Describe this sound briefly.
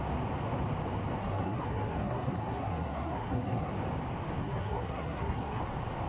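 Steady running noise of a passenger train, heard from inside the carriage.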